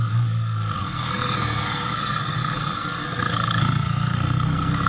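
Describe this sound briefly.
Motorcycle engine running under way on a winding climb.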